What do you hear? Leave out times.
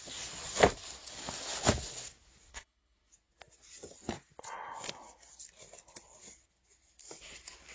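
Plastic bag crinkling and items being shifted in a cardboard box.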